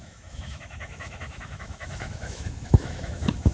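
A dog panting, faint and rhythmic, with a few sharp knocks near the end.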